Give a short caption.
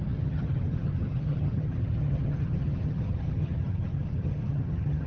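Freight cars of a mixed freight train rolling past at close range, a steady deep rumble of wheels on rail.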